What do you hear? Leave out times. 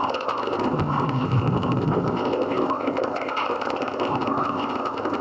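Continuous din of many voices talking at once, mixed with vehicle noise.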